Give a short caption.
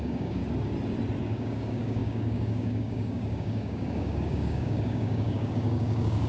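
Passenger train coaches rolling past with a steady low rumble.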